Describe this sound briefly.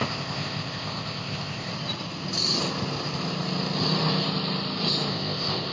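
An engine running steadily.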